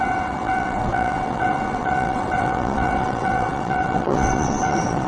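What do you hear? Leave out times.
Railroad crossing warning bell ringing in an even, repeating pulse over the clattering of the funicular's moving haul cable, which sounds like road works.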